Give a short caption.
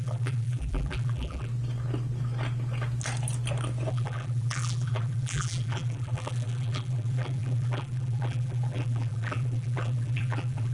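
Close-miked chewing and biting of sauced boneless fried chicken, with irregular crunchy clicks and wet mouth sounds, over a steady low hum.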